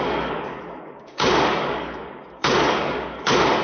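Staccato XC pistol firing three shots, coming quicker each time (about a second and a quarter apart, then under a second, then about half a second), with a fourth right at the very end. Each sharp crack rings off in a long echo inside an indoor range booth.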